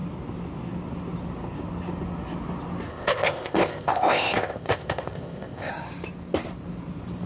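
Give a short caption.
Skateboard on concrete during trick attempts.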